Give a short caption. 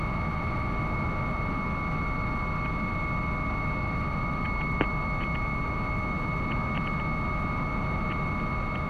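Helicopter cockpit noise in level cruise.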